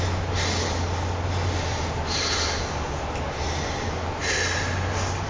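A man breathing hard from exertion during sit-ups: three forceful breaths through the mouth or nose, about two seconds apart. A steady low hum runs underneath.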